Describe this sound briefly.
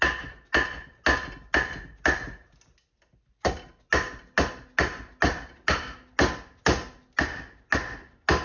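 Dead blow hammer beating a log down onto an old axe blade clamped in a bench vise, splitting the wood.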